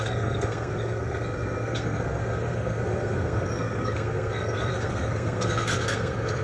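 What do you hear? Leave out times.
Small diesel dump truck's engine running steadily.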